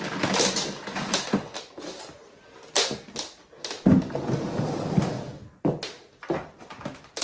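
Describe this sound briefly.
Irregular clicks and knocks of a canister vacuum's plastic hose and metal wand being handled, mixed with the clack of high heels on a laminate floor. Short rustling stretches fall between the knocks, and there is no steady motor hum.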